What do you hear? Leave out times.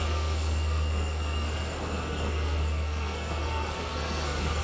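Aircraft engine noise: a turboprop airliner's twin engines on the takeoff roll.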